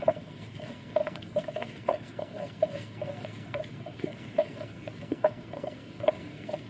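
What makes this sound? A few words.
animal calls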